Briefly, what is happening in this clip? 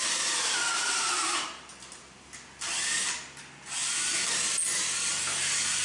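Power drill boring a pin hole through a metal axle tube beside a wheel, in three runs.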